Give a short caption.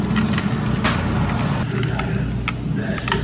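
Chocolate chips being sprinkled by hand from a bag onto banana bread batter in a loaf pan: scattered light clicks and rustles over a steady low hum.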